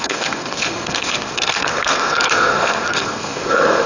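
Small clicks and scratchy scraping of a star-bit screwdriver working a tiny threaded wheel bolt off a toy tractor's motor shaft, and of the plastic wheel and motor unit being handled.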